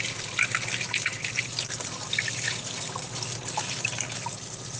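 Kitchen faucet running in a thin stream into a sink and over hands, faint, with scattered drips and small splashes that thin out after the first couple of seconds.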